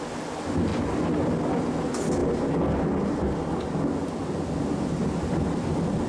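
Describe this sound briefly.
Thunder rumbling over heavy rain.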